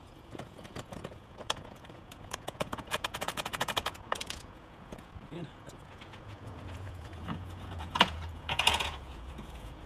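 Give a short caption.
Clicks and knocks from unbolting and working loose a jet ski's plastic side panel.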